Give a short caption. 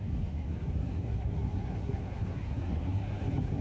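An engine running steadily under surf washing up the sand, with wind buffeting the microphone.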